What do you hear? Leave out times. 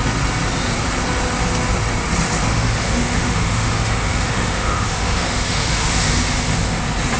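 Caterpillar hydraulic excavator's diesel engine running steadily under load as it digs and loads soil into a steel dump-truck bed.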